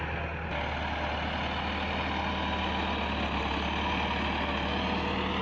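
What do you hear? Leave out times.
Massey Ferguson 385 tractor's four-cylinder diesel engine working under load as its front blade pushes soil.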